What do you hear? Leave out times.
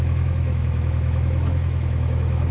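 JCB 3DX backhoe loader's diesel engine running steadily while the backhoe digs.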